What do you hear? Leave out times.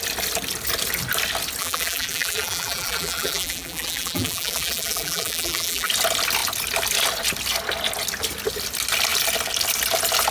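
Water trickling from a hose into a plastic basin and splashing as vegetables are washed in it by hand, with many small irregular splashes over a steady trickle.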